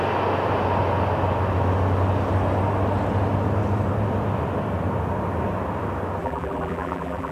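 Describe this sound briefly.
Jet engines of an Airbus A320 just after touchdown.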